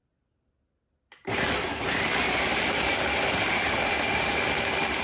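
Ninja food processor switched on with a click about a second in, then running steadily with a faint high whine, its blade grinding chocolate cookies, brown sugar and espresso powder into fine crumbs.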